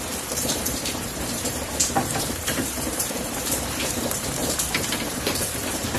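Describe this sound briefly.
Sauce and rendering fat sizzling on the hot grill grate of a Big Green Egg, a steady hiss with many sharp crackles and pops.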